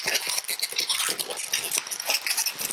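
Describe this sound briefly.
Latex twisting balloons squeaking and rubbing against each other as one pinch twist is wrapped into another: a dense, irregular run of short squeaks and rubs.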